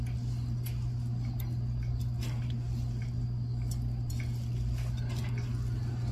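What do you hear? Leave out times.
Metal tongs clicking and clinking against a wire grill rack and a plate as grilled meat skewers and beans are lifted off: a few light clicks.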